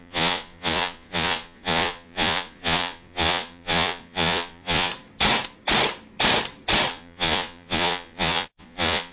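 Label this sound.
airsoft gun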